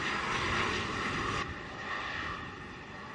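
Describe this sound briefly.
Rear-mounted turbofan engines of a Bombardier Challenger business jet running on the runway.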